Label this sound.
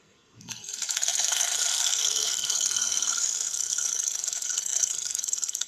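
sewing machine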